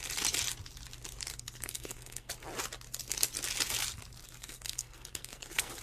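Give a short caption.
Topps Chrome Sapphire foil card-pack wrappers being torn open and crinkled by hand, with scattered sharp clicks and taps as the cards are handled and set down on the table.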